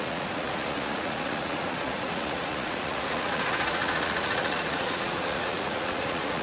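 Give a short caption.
Sheet-fed gravure printing machine running idle with its paper feeding in motion: a steady, dense mechanical running noise.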